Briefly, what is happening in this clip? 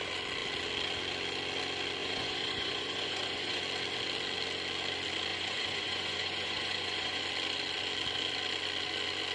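A motor-driven machine running steadily.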